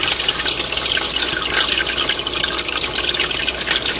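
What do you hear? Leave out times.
Water trickling and bubbling in a fish tank, a steady high hiss with many small drips and pops.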